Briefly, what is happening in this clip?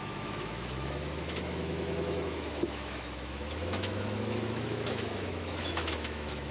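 Off-road truck engine working slowly over rock, its revs rising and falling again and again under varying load, with scattered clicks and knocks.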